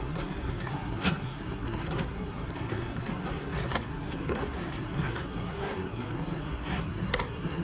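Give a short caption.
Scattered faint clicks and taps as a CPU cooler fan's 4-pin connector and its cable are handled and pushed onto the motherboard header, over a steady low hum.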